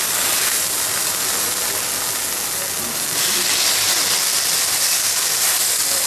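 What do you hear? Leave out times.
Beef steak searing and sizzling on a hot teppanyaki steel griddle.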